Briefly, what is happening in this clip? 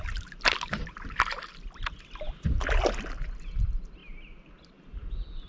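Kayak paddle working calm lake water.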